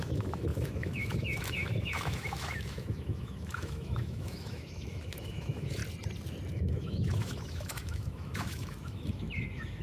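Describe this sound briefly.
Shallow river water splashing and sloshing as a man wades and jabs a bamboo fishing spear among water hyacinth, with several sharp knocks.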